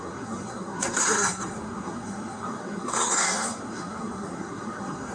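Metal exhaust pipe and fittings clinking and rattling as they are handled, in two short spells about two seconds apart, over a steady background hum.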